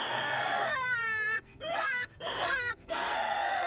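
Loud crying wails, animal-like: a harsh, scratchy cry lasting about a second, then wavering wails that slide and fall in pitch, broken by short gaps.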